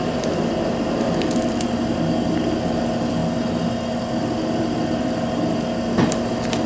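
Waeco CF35's Danfoss 12 V compressor running with a steady hum, while the new thermistor probe is held against an ice pack to make it cut out. The plastic of the frozen ice pack crinkles under the fingers, with a louder crackle about six seconds in.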